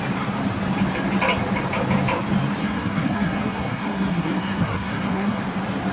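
A steady low mechanical hum, with a few faint ticks around one and a half seconds in.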